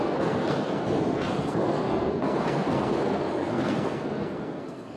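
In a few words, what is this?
censer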